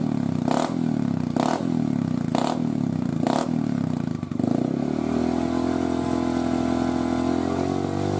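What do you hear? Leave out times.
Yamaha Jupiter's single-cylinder four-stroke engine running through a hollowed-out ('bobok') exhaust muffler.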